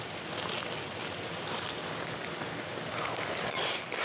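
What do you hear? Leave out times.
Kitchen handling noise over a steady low hiss.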